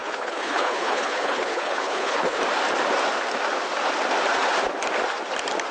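Strong wind rushing over the microphone, swelling and easing in gusts.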